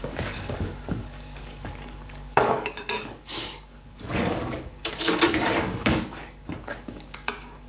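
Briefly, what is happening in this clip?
Metal serving spoon scraping and clinking against a stainless steel pan and a china plate as food is dished up. The clinks come irregularly.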